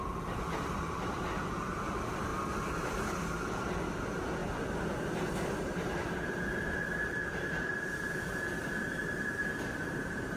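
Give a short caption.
R68 subway train accelerating out of a station. Under a low rumble of wheels on rail.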